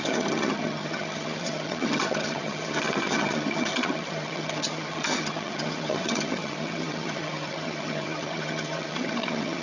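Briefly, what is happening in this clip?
Tool and handling noise from work under a car dashboard while its top screws are driven in: scattered clicks and knocks.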